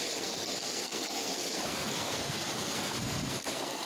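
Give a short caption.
Rocky mountain stream rushing and splashing over rocks in white-water rapids, a steady rush of water.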